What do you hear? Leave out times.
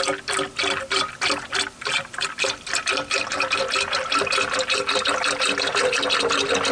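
Dex-Cool antifreeze glugging out of a plastic jug into a truck's coolant reservoir, a rapid run of gulps as air bubbles back into the jug.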